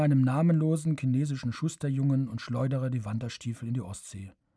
Produktion: Deutschlandradio Kultur/Norddeutscher Rundfunk 2009
Lubeck, Germany